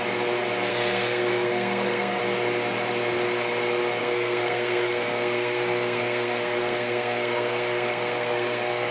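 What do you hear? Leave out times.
Steady electrical hum made of several fixed tones over a constant hiss, unchanging throughout.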